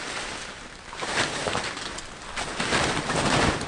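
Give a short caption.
Tent fabric rustling and crinkling in irregular bursts as a pop-up hub tent is pulled open and set up.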